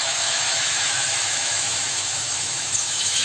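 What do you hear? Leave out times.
Peyek batter (rice-flour batter with peanuts) sizzling as it deep-fries in hot oil in a large wok.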